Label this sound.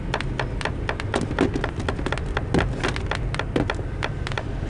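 tapping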